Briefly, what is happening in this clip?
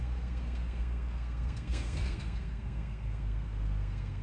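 Stagecoach London bus heard from inside the passenger saloon while under way: a steady low drive hum and road rumble, the hum the uploader calls a decent electric-train sound.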